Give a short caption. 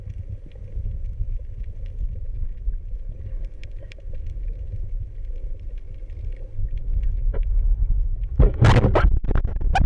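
Underwater sound heard through an action camera's waterproof housing: a steady muffled low rumble with scattered faint clicks.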